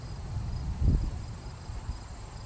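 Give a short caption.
Crickets chirping steadily in a fast, even pulse.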